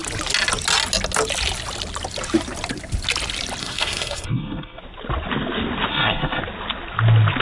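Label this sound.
boat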